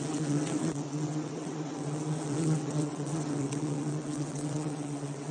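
A swarm of horseflies buzzing in flight, a steady dense hum of many overlapping wings.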